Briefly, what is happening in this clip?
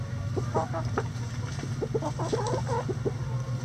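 A mixed flock of backyard hens clucking on and off as they forage, with short calls from several birds at once. A steady low hum runs underneath.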